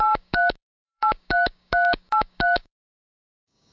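Mobile phone keypad sounding touch-tone dialing beeps as a number is keyed in: three quick two-note beeps, a short pause, then five more.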